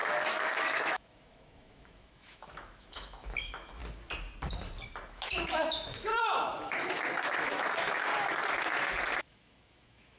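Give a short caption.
Table tennis rallies.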